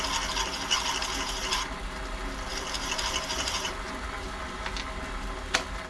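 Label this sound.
lathe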